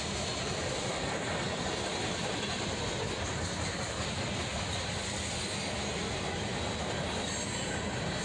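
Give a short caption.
Freight cars of a mixed train (boxcars, tank cars, gondolas) rolling past close by: a steady, loud rumble of steel wheels on the rails.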